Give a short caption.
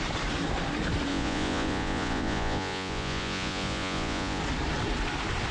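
Riding noise from an electric mountain bike on a rough, wet trail: a steady rumble and rattle of tyres and frame over the ground with wind on the microphone, and a faint whine that rises and falls now and then.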